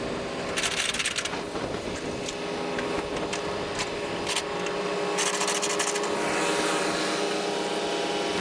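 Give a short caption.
Heavy truck's engine running steadily.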